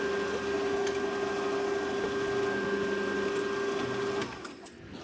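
Manual metal lathe running, its chuck spinning with a steady whine while a twist drill in the tailstock drills through the workpiece. The lathe stops about four and a half seconds in and the sound dies away.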